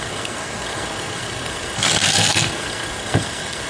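Mostly quiet with a faint steady high-pitched whine; about two seconds in, a brief rustling scuff lasting under a second, and a small click near the end.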